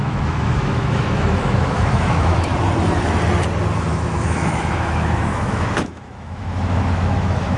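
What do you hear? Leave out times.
2004 Cadillac Escalade's 6.0-litre Vortec V8 idling steadily.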